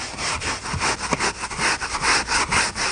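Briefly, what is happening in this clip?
Truck floor carpet being scrubbed by hand in rapid back-and-forth strokes.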